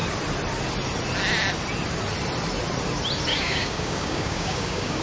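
Bird giving two short, harsh, rasping calls about two seconds apart over steady background noise.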